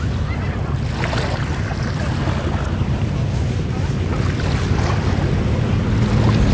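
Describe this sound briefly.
Steady low rumble of wind buffeting the microphone over small sea waves washing in the shallows.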